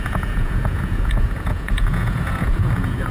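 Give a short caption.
Scattered clicks and light knocks of hands working a motorcycle's hard pannier case and its key.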